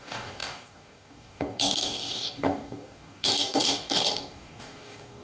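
Small ring-shaped parts dropped into a clear plastic cup, clattering and knocking against its walls. It comes in two bursts, one about one and a half seconds in and a second cluster of knocks around three and a half seconds in.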